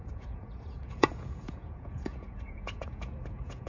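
Tennis ball struck by a racket: one sharp pop about a second in, the loudest sound, with fainter ticks and knocks around it.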